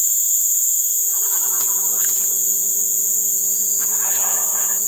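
High-pitched, unbroken drone of forest insects. About one and a half seconds in, a low steady hum joins it and runs nearly to the end, with faint rustling now and then.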